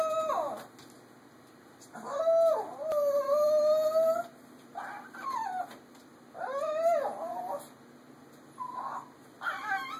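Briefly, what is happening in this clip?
Shih Tzu whining and howling from inside a soft-sided crate: a series of drawn-out, wavering whine-howls, some rising and falling in pitch, with short pauses between them. It is a dog asking to be let out of the crate.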